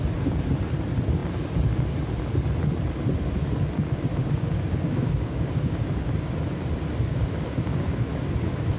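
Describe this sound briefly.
Swollen, fast-flowing floodwater of a river in spate, rushing steadily as a loud, dense, low wash of water.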